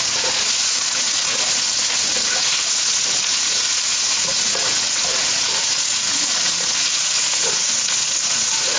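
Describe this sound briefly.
Chopped onions, curry leaves, mustard, cumin and fennel seeds sizzling steadily as they fry in a nonstick wok, stirred now and then.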